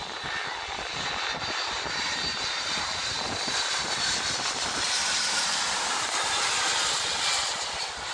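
Boeing 757-200 with Pratt & Whitney PW2037 turbofans on final approach, passing low overhead. A jet roar with a high fan whine builds to its loudest about seven seconds in, then eases off as the jet goes on down the runway. Wind buffets the microphone throughout.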